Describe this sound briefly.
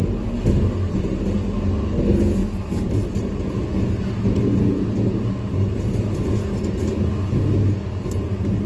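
Steady low engine rumble with a constant hum on a ferry's enclosed car deck, heard from inside a car idling in line behind other vehicles.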